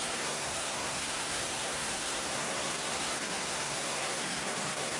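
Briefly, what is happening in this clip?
Steady rushing of a large indoor waterfall: a constant, dense hiss of falling water.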